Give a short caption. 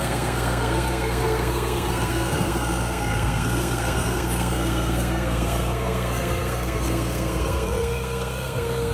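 Heavy diesel earthmoving machinery running steadily.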